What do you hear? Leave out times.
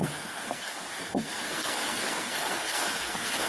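Water running off a concrete pool slide into the pool.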